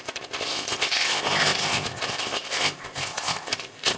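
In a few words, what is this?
packaging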